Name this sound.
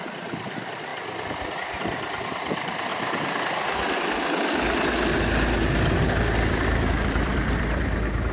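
tractor engine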